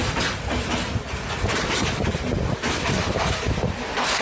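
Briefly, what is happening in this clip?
Passenger train running, heard from inside the carriage: a steady rumble with the wheels clattering over rail joints at uneven intervals, and the rush of air through an open window.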